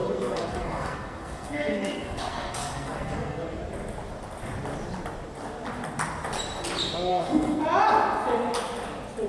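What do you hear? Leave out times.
Table tennis balls clicking off bats and tables during rallies at several tables at once, with players' voices.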